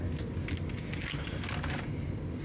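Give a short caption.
Pages of a hardcover picture book being turned by hand: paper rustling with light clicks and flaps as the cover and pages turn over.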